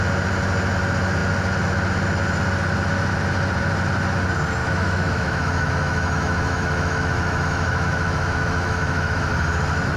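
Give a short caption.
Komatsu D375A-5 crawler dozer's six-cylinder turbo-diesel engine running as the machine travels and turns, its pitch rising and falling a few times with the throttle, with high-pitched squeals sliding up and down at times.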